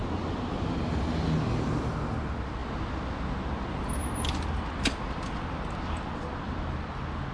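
Steady city street traffic noise with a low rumble, with a few short clicks about four and a half seconds in.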